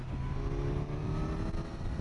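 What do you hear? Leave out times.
Kawasaki Z900's inline-four engine running at highway speed under heavy wind and road rush.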